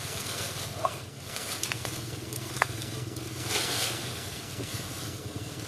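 Leafy bush branches rustling and twigs snapping as they are yanked and torn off by hand, with a louder swish of leaves about three and a half seconds in. A faint steady low hum runs underneath.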